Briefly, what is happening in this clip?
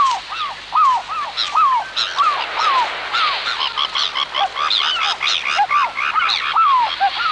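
Waterfowl calling.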